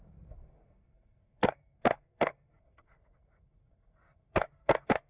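Airsoft rifle firing single shots: three sharp cracks less than half a second apart, then after a two-second pause another three in quicker succession.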